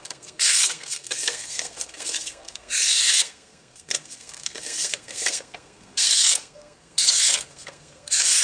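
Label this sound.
knife blade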